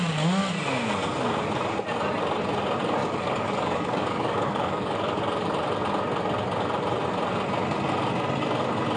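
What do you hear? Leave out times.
Motor-driven log splitter running steadily.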